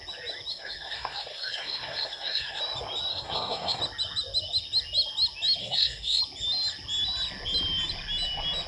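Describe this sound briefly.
Waterhole night chorus: frogs croaking over a steady high insect trill.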